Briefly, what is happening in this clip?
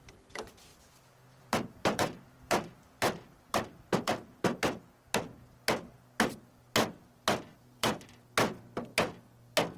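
Hammer blows on a pipe driver held over a longtail mud motor's drive shaft, tapping the new flange bushing into the shaft housing.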